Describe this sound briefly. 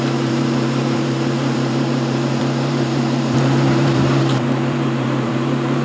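A steady, unchanging low machine hum, like a motor or household appliance running, with a few faint clicks.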